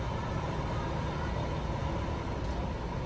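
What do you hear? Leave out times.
Diesel coach buses idling close by: a steady low engine rumble with a steady high-pitched hum on top.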